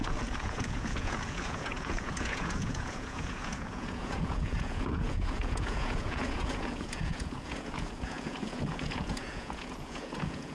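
Mountain bike descending a rocky, gravelly singletrack: tyres crunching over loose stones with many short knocks and rattles, and wind rushing over the microphone. Heavier thumps come at the start and about five seconds in.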